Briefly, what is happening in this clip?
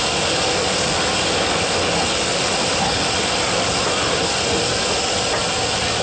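Steady, loud machine noise: an even hiss with an engine-like running drone underneath, unchanging throughout.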